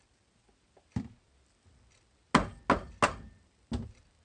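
Wooden soap loaf mold with a silicone liner, full of thick soap batter, banged down on the work table: a single knock about a second in, then four heavy thunks in quick succession. The banging settles the thick batter layers and knocks out air pockets.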